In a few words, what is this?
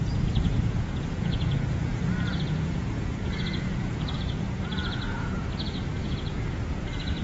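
animal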